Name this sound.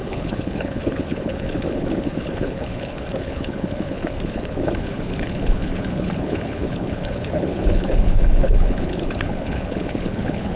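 underwater ambience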